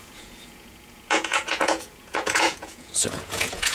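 Headphone plug scraping against and clicking into the headphone jack of a homemade amplifier: a cluster of small clicks and rattles a little over a second in, then a shorter clatter about a second later.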